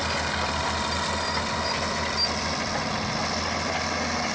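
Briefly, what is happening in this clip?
Fiat-Allis 14-C crawler bulldozer's diesel engine running under load as it pushes and levels loose earth. Short clanks and squeaks from the steel tracks and blade come through now and then.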